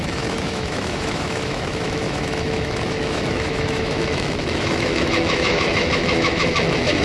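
Cruiser motorcycle engines running at highway speed, with steady road and wind noise.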